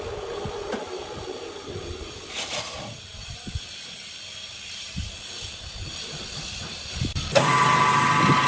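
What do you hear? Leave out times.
Wood lathe spinning a laminated wood blank while a turning tool cuts it, a hissing, scraping cut of shavings peeling off with a steady whine from the running lathe.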